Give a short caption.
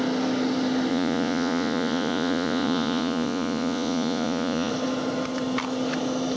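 Steady engine drone: a constant low hum over a haze of noise, with a few faint clicks late on.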